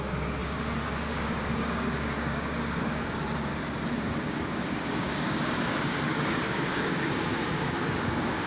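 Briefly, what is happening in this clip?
Diesel engine of a JCB tracked excavator running close by as it works its bucket through piles of rubbish, with wind on the microphone.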